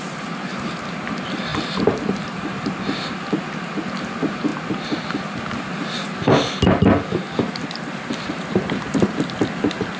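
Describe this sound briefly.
Wire whisk beating a thin flour-and-beer batter in a bowl: a steady run of quick, faint clicks and scrapes of the wires against the bowl.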